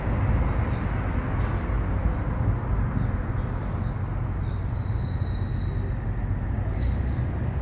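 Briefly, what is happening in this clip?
Steady outdoor background noise, a low rumble and hiss, with a few faint short high chirps.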